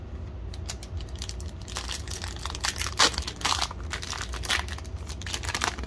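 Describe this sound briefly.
Foil wrapper of a football trading-card pack crinkling and tearing as it is opened by hand.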